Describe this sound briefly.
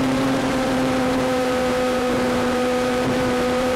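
Electric motor and propeller of a Tidewater RC seaplane, recorded by its onboard camera in flight: a steady, loud buzzing drone over a rush of wind.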